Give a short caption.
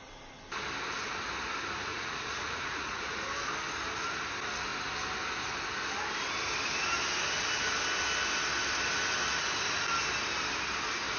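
Hydrogen fuel-cell system running on a test bench: a loud steady rush of air with a high machine whine that sweeps up and down in several long arcs.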